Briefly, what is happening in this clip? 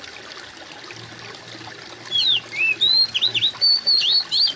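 Steady trickling stream water.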